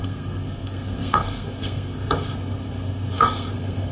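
Kitchen knife slicing thin rounds of lemon, the blade knocking on a wooden cutting board about five times at uneven intervals. A faint steady hum runs underneath.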